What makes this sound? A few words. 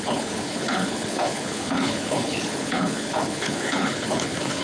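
wooden clock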